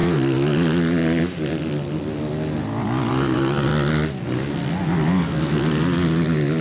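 Motocross bikes' engines revving hard, the pitch wavering up and down as the throttle is worked, dropping briefly about one and four seconds in.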